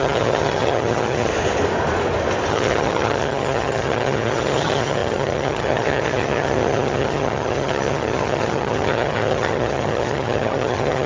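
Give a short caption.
Freight train of covered grain hopper cars rolling past at close range: a steady rumble and clatter of steel wheels on the rails, with a few faint, brief squeals.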